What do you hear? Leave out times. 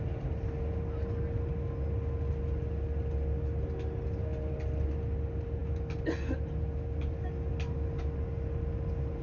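Class 180 Adelante diesel multiple unit's Cummins engines idling steadily.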